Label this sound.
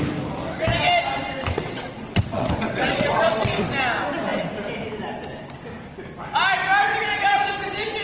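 volleyball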